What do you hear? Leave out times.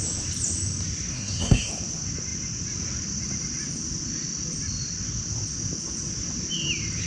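Steady high-pitched chorus of crickets, with a few sharp thuds of a soccer ball being kicked on grass, the loudest one late on.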